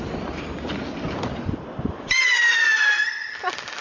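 Stick-mounted firework rocket: its fuse hisses for about two seconds, then a loud high whistle starts suddenly, gliding slightly down in pitch and fading over about a second and a half as it goes up.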